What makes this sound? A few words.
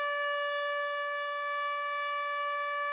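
train horn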